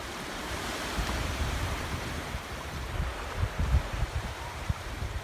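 Shallow sea waves washing up and running back over flat wet sand, a steady hiss that swells about half a second in. Low rumbling bumps come through in the middle.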